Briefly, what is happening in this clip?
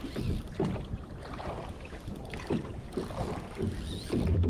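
Drift boat on a moving river: water washing against the hull while the oars are worked.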